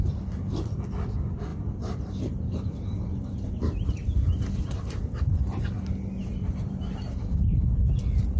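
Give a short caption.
Two goldendoodles, a puppy and an adult, play-wrestling: dog panting and small whimpers with scattered light clicks and scuffs, over a steady low hum.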